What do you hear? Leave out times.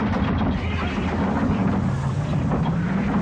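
Horror-film soundtrack effects: a loud, dense rushing noise like a storm wind, full of crackles and knocks.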